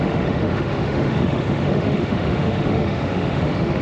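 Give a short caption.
Triumph Bonneville T120's parallel-twin engine running on the move, under a heavy wash of wind and road noise, its note drifting up and down with speed.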